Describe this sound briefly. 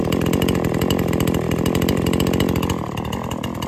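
Ported two-stroke Neotec NH843 chainsaw, a Husqvarna 543XP clone with its base gasket deleted, idling.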